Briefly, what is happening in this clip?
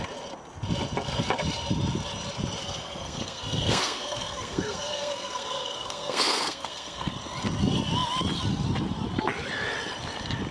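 A 2.2-class electric RC rock crawler driving over rocks, its motor and drivetrain whirring in stop-start bursts. Sharp knocks and scrapes come from its tyres and chassis on stone, several times and louder now and then.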